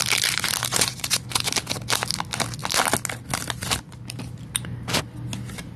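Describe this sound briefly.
A Pokémon booster pack's foil wrapper being torn open and crinkled in the hands as the cards are pulled out.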